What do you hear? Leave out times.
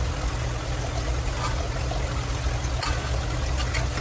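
Metal spoon scooping thick batter and clinking against a stainless steel mixing bowl and a metal mini loaf pan: about a dozen and a half sharp, irregular clinks over a low steady hum.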